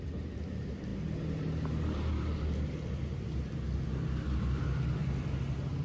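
A motor scooter's small engine running as it rides along the wet street, its tyres hissing on the wet road, over the steady sound of rain.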